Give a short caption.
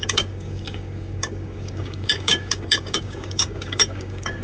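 A metal fork clinking and scraping against a glass food container as potato chunks are scooped out: a dozen or so irregular sharp clinks, over a steady low hum.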